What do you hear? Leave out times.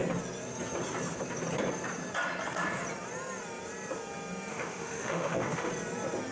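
A Crown stand-up reach truck at work raising a pallet into high racking: its electric motors and hydraulic lift whine and waver in pitch, with mechanical knocks from the mast and forks.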